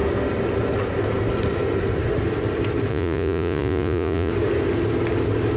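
Sliced onions and green chillies frying in hot ghee in a frying pan, over a steady low mechanical hum that is the loudest thing in the mix.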